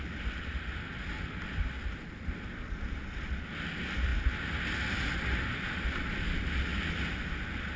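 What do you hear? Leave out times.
Skis sliding and scraping over packed, tracked snow on a downhill run, a hiss that swells and fades with each turn, over wind buffeting the microphone.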